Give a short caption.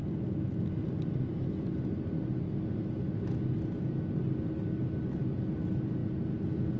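Steady cabin drone of a Boeing 737-700 taxiing, its CFM56 jet engines running at low power, a constant hum over a deep rumble.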